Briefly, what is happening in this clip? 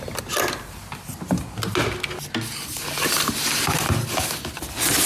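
Packing a hair dryer and its cord into a fabric backpack.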